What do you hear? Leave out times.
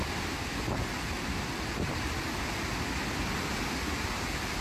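Victoria Falls, a huge waterfall, giving off a loud, steady roar of falling water.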